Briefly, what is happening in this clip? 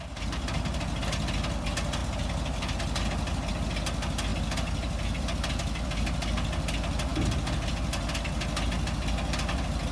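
1982 Chevrolet C70 dump truck's 366 gas V8 running steadily at idle while the steel dump bed is lowered on its single-ram hydraulic hoist.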